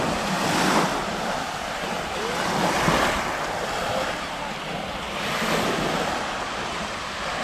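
Small waves breaking and washing up a sandy shore, the surf swelling every two to three seconds, with wind buffeting the microphone.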